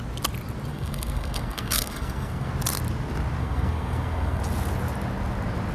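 A person biting into and crunching a crisp, extremely hot tortilla-style chip, a few sharp crunches in the first three seconds, over a steady low rumble.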